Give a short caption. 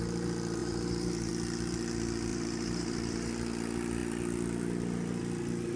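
Yamaha R6 sport bike's inline-four with a Coffman Shorty slip-on exhaust, cold-started.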